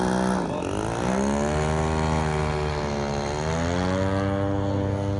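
Giant-scale model airplane's 52cc Turnigy two-stroke gas engine at takeoff power on the takeoff run. The pitch dips and comes back up twice, then holds steady and higher as the plane lifts off.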